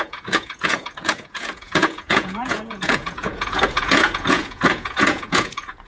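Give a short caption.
Small electric jaw crusher crushing stone.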